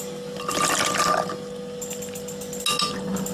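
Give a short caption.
Raw soaked chickpeas being tipped into a glass blender jar that holds a little of their liquid.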